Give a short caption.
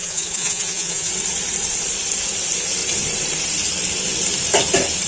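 Drumstick, brinjal, onion and tomato pieces sizzling steadily in hot oil in a pan, the sizzle starting with a light knock as the glass lid comes off.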